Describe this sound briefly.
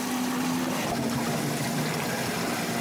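Water running.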